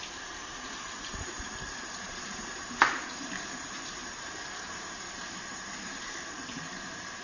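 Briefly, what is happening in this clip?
Lab sink tap running steadily.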